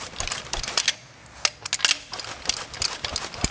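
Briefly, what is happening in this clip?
Socket ratchet clicking in quick runs as main bearing cap bolts are backed out one after another.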